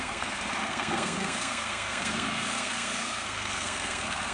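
Small engine of a homemade mini tractor running under load as it churns through deep mud, the note rising and falling a little near the middle.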